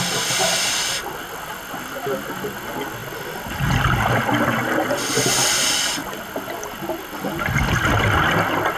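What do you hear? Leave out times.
Scuba diver breathing underwater: a short hiss through the regulator on each inhale alternates with a rough, bubbling burst on each exhale, over several slow breaths.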